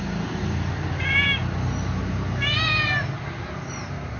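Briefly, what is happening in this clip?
A cat meowing: a few short, high-pitched meows.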